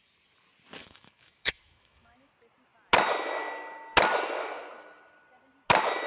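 Sig Sauer P320 X-Five 9mm pistol fired four times, each shot followed by a ringing tail. The first two shots come about a second apart and the last two close together after a short pause.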